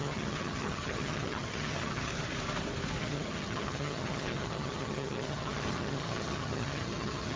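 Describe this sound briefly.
Tractor engine running under load while a Hualand 0890 round baler with cutter picks up and chops dry cornstalks: a steady mix of engine and machinery noise with a faint steady whine.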